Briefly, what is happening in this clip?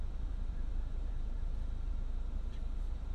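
Steady low rumble of a car's engine and road noise heard from inside the cabin while creeping in slow traffic.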